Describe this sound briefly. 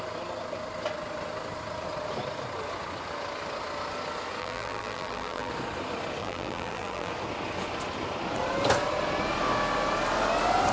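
Case IH JX110 tractor's diesel engine running as the front loader digs its bucket into the soil.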